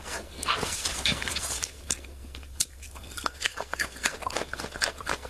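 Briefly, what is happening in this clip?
Close-miked crunching of a raw garlic bulb in the mouth.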